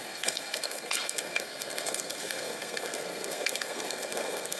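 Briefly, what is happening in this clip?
Campfire crackling, with scattered sharp pops and snaps over a faint hiss.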